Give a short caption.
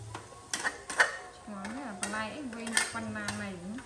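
Metal spatula stirring and scraping stir-fried vegetables in a steel wok, with sharp clinks of metal on metal.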